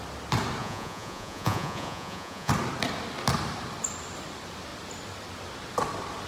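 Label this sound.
basketball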